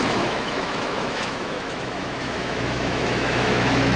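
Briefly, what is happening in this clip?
A motor vehicle driving past on a dirt road.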